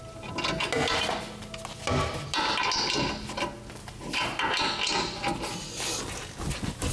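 Metal hand tools clinking and scraping against a pickup's rear brake caliper and bracket during a pad and rotor job, with irregular sharp knocks about once a second.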